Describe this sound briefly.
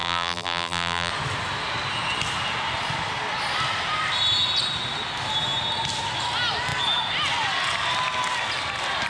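Busy volleyball hall din: many voices chattering, sneakers squeaking on the court floor, and the ball being struck in a rally, all echoing in a large hall.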